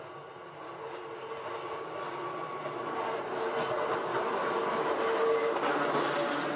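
Hakone Tozan Railway Moha 1 electric railcar approaching and passing close by, growing steadily louder. It has a steady whine from its nose-suspended (tsurikake) traction motors and gearing, and its wheels click over the rails.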